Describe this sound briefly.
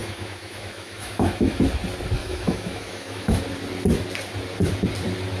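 A cardboard box being handled and cut open with scissors: a series of sharp knocks, taps and snips.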